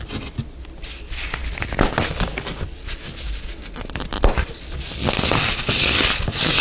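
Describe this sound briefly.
Hands crushing and crumbling pieces of molded baking soda in a bowl: a dry, gritty crunching and crackling with many small sharp snaps.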